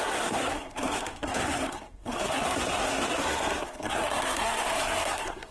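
Baby Lock serger stitching a seam through four layers of stretch swim fabric. It runs in spurts, with a brief stop about two seconds in, then a steady run until just before the end.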